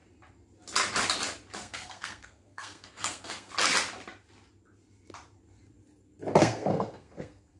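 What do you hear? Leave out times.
Toys and plastic being handled in short, scattered bursts of rustling and knocking.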